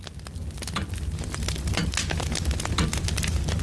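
A faint bed of scattered crackles and clicks over a low hum, slowly fading in.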